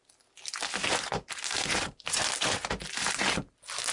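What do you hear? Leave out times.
A big batch of crunchy, bubbly fluffy slime with foam beads being squished and pressed by hand, crackling and popping in quick, irregular bursts.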